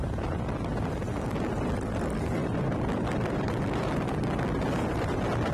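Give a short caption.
Wind buffeting the microphone over the steady running of a Harley-Davidson V-twin motorcycle engine at cruising speed.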